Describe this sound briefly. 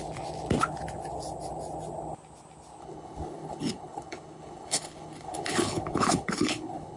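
Hands squeezing and kneading glossy slime, giving irregular short clicks and pops.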